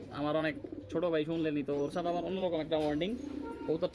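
Domestic pigeons cooing, several drawn-out coos one after another.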